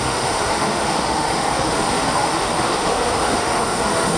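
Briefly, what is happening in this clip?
Heavy diesel road-surfacing machinery running steadily: a bitumen sprayer tanker and a self-propelled chip spreader fed by a tipper lorry, laying a surface dressing of bitumen and stone chippings.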